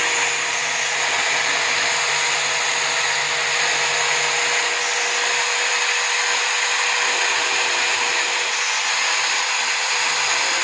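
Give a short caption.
Electric drill running steadily in a drill stand, used as a sanding machine with a rolled-sandpaper drum in its chuck; a constant motor whine with the rasp of sandpaper against the edges of a wooden board.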